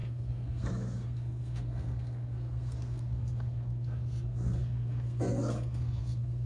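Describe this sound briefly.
Four-week-old Central Asian Shepherd (Alabai) puppies growling and yipping in short bursts as they wrestle, over a steady low hum.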